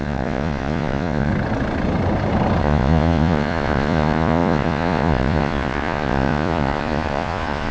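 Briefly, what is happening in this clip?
Mitsubishi Delica 4x4 van's engine running as the van drives across snow-covered ground and pulls up a steep dirt bank.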